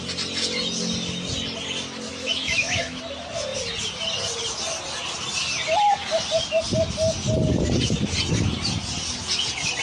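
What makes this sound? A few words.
dove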